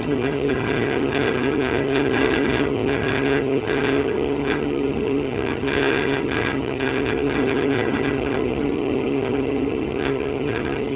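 Running noise of the Twilight Express train climbing through a tunnel, heard from inside the carriage: a steady rumble with two steady low tones and irregular light rattles.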